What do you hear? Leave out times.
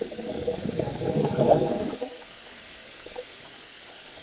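Pool water heard underwater: muffled gurgling and sloshing surges of water.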